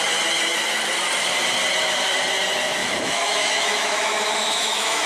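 ScotRail Class 380 electric multiple unit pulling out along the platform, wheels running on the rails under a steady high whine from its electric traction equipment.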